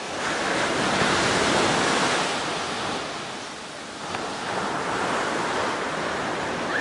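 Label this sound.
ocean surf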